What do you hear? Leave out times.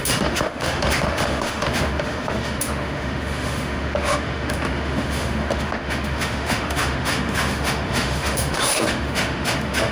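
A Chinese cleaver cutting raw chicken on a plastic cutting board.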